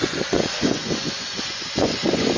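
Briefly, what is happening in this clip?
ALZRC 450-size electric RC helicopter flying flips. The high whine of its motor and rotor head wavers up and down as the load changes, under a rush of rotor-blade noise.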